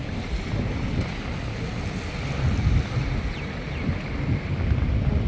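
Heavy rain falling as a steady hiss, with wind buffeting the phone's microphone in low rumbles that grow louder around two and a half seconds in and again near the end.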